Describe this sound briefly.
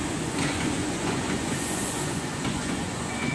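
Meitetsu 1200-series and 1800-series electric train pulling into the platform: wheels clacking over rail joints and a motor whine falling in pitch as it slows.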